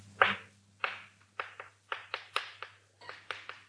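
Chalk writing on a blackboard: a string of short, irregularly spaced taps and strokes as words are chalked, over a faint steady low hum.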